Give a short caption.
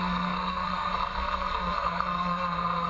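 A KZ2 shifter kart's 125cc two-stroke engine at racing speed, recorded on board and loud throughout. Its note drops and climbs back up several times as the driver works the throttle and gears through the corners.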